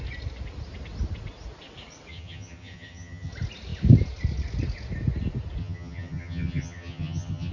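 Several small birds chirping and calling, with one clear held whistle about two seconds in. Underneath are irregular low thumps and rumble, the loudest about four seconds in.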